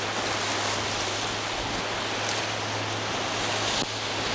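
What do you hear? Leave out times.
Motorboat engines and the rush of water and wake in choppy inlet water.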